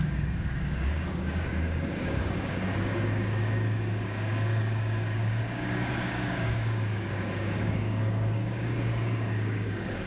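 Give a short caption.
Off-road 4x4's engine running steadily at low speed on a muddy trail, heard from inside the cab.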